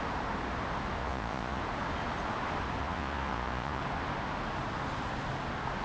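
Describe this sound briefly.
Steady road traffic noise from a wide multi-lane city road, an even wash of passing-car sound with no single vehicle standing out.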